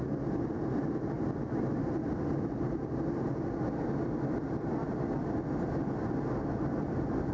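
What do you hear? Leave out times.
Steady cabin noise inside a Boeing 757-200 in flight, heard from a window seat over the wing during descent: an even, unbroken rumble of engine and airflow noise with no changes.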